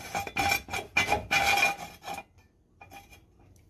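Steel ratchet-style jack stand being adjusted: about a dozen quick metallic clicks and clanks with a short ring as the toothed post is raised through the pawl and set against the frame. The clicks stop about two and a half seconds in.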